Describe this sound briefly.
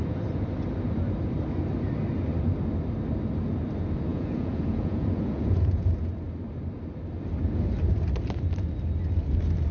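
Airliner cabin noise on final approach: a steady low rumble of engines and airflow.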